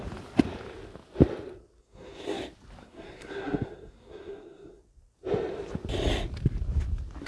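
A hiker scrambling up steep rock breathes heavily, with a loud breath every second or so. There are a few sharp knocks of hands, boots or camera against the rock.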